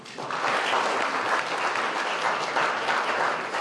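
Audience applauding, a steady patter of many hands clapping. It starts about a third of a second in and thins out near the end.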